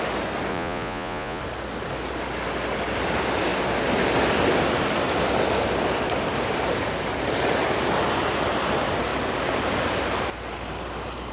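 Sea surf washing against a rocky breakwater, mixed with wind on the microphone; the wash rises and falls every few seconds and drops off suddenly near the end.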